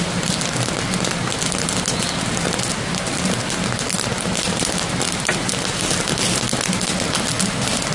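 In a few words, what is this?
dry vegetation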